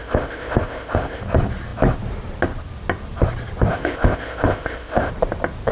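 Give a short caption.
Chef's knife mincing chives on a wooden cutting board.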